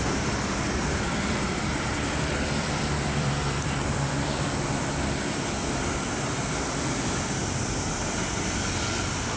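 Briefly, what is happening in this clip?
Road traffic noise.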